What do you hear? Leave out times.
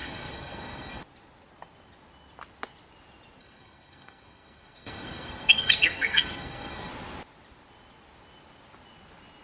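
Merbah lekir bulbul singing.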